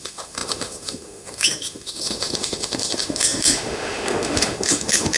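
Small clicks and light rustling of gear being handled, quiet at first and getting busier about one and a half seconds in.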